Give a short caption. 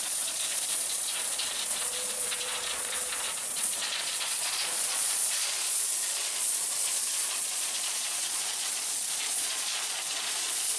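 Tipper truck's reversing beeper sounding in short high pulses.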